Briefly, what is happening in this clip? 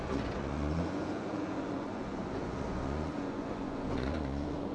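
Heavy diesel machinery running: a crawler excavator and a Fendt tractor working steadily.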